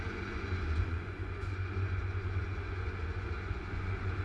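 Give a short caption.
Heavy truck driving at motorway speed, heard from inside the cab.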